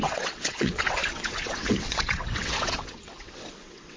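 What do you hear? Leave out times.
Irregular splashes, knocks and rustles of hands handling a brown trout in a landing net in shallow river water, the fish lifted out and held.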